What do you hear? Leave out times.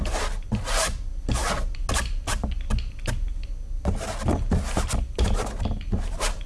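A bristle paintbrush scratching and dabbing paint onto a canvas in runs of quick strokes with short pauses between, over a steady low hum.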